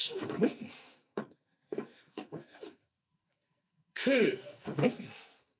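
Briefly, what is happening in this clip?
A man's kiai shouts of "men!" as he strikes with a bamboo shinai during a set of men-strike practice swings.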